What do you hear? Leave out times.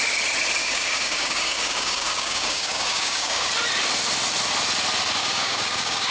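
Diesel engine of a FAW truck loaded with logs, running under heavy load with a steady drone.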